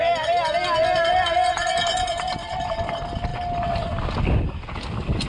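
A long drawn-out shout of about four seconds, wavering at first and then held on one note before it falls away. After it come tyres rolling over a loose, rocky trail and wind on the microphone as the mountain bike sets off down the stage.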